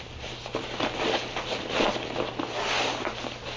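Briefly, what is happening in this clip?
Fabric backpack being handled and its pockets worked: a run of short rustling and swishing noises from the pack's fabric and zippers.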